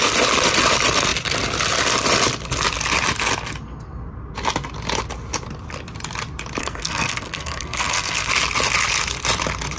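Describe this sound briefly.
Thin, crinkly white wrapper around a small toy being torn open and crumpled by hand.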